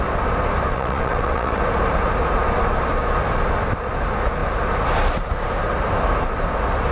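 A moving vehicle's steady road and engine noise: a constant rumble and hiss, with a short louder hiss about four and a half seconds in.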